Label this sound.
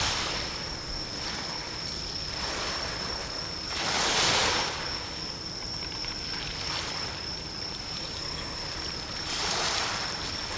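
waves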